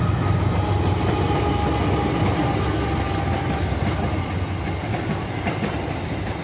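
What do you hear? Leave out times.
A CC 201 diesel-electric locomotive hauling a passenger train runs past with a steady low engine drone.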